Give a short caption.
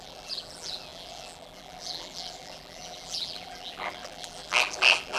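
A flock of flamingos calling with scattered short, goose-like honks and chatter.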